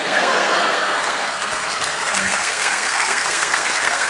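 Audience applause, a steady wash of clapping that swells in right as the spoken line ends and holds on evenly.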